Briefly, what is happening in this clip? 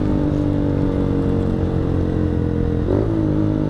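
160 cc motorcycle engine under way, its pitch climbing and dropping back at each of several gear changes.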